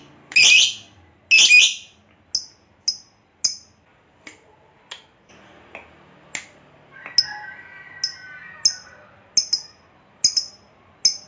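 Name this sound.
lovebird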